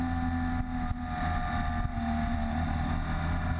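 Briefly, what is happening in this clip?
BMW K75's three-cylinder engine running under way, its note rising and falling as the throttle is worked, with a few brief dips in level.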